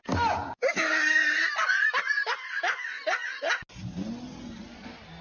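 Laughter in short repeated bursts for about three seconds. About four seconds in, after a cut, a car engine sound that rises, dips and settles into a steady tone.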